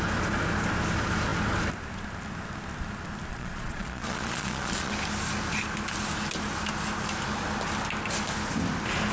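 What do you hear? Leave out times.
Workshop sound under a vehicle on a hoist: a steady low hum with scattered clicks, clinks and knocks of hand tools and fasteners on the truck's metal underside.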